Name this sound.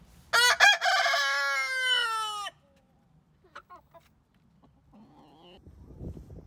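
rooster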